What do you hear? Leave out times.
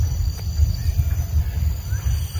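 Outdoor ambience.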